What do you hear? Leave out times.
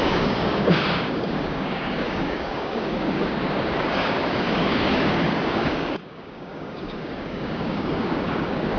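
Sea waves washing and breaking against a rocky shoreline, swelling and easing, with wind on the microphone.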